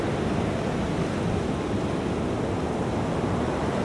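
Steady rushing of ocean surf: an even wash of noise with no distinct wave breaks or swells.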